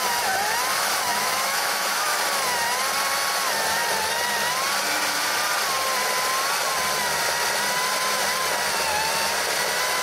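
Stihl MSA 220 C cordless electric chainsaw cutting through a honey locust log, its motor whine rising and falling slightly in pitch as the chain meets varying load. It is fairly faint.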